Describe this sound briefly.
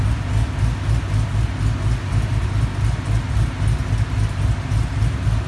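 LS1 V8 engine of a 2001 Camaro Z28, with CNC-ported heads, a COMP hydraulic roller cam, Hooker headers and dual exhaust, idling steadily through the exhaust with a deep rumble and a regular pulse.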